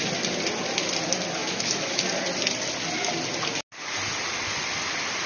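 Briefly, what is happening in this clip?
Heavy rain falling on waterlogged ground and puddles, an even hiss with many small drop hits.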